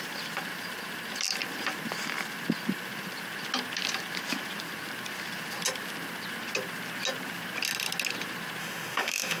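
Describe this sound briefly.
Scattered small metallic clicks and taps of a hex key turning the bolts on the pier's aluminium feet as they are tightened down.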